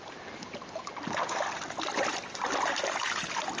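Water splashing and sloshing at the bank as a hooked brown trout thrashes at the surface, in irregular spurts that grow louder over the last few seconds.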